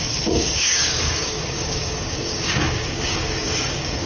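Steak strips in a masala sauce sizzling quietly in a frying pan, with a few soft strokes of a wooden spoon stirring them.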